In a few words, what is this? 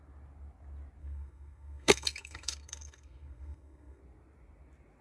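glass bottle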